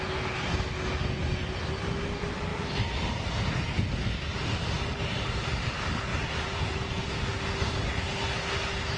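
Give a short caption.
Jet airliner engines running with a loud, steady roar and high whine.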